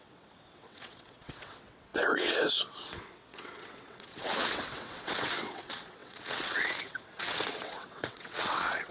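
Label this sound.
footsteps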